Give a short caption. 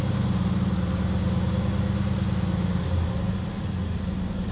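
Mercedes-AMG GT's twin-turbo V8 idling steadily, a low even drone.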